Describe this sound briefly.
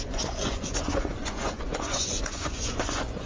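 Freezer frost crunching as it is chewed, with a plastic scoop scraping and digging into the packed frost; a dense, continuous crackle of small clicks.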